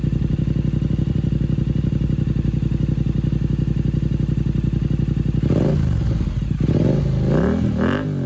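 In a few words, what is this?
motorcycle engine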